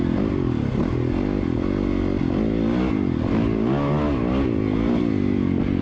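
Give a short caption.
Yamaha dirt bike's engine running under the rider, its note rising and falling over and over as the throttle is worked along the trail.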